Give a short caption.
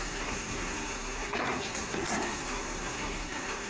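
Egg-battered chicken pieces sizzling steadily as they fry in oil in a metal kadai, with irregular clinks and scrapes of a metal spatula against the pan as the pieces are turned.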